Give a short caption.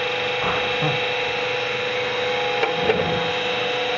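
Woodruff keyway milling machine running with a steady whine.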